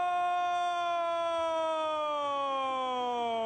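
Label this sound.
commentator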